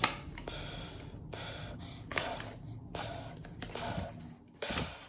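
A person making a series of short, breathy vocal sounds, about one a second, with a brief high squeak about half a second in.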